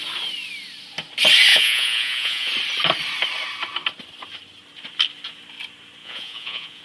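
Corded electric drill run in a short burst about a second in, its motor whine falling as it spins down, then a sharp knock and a few light handling clicks on the wooden jig.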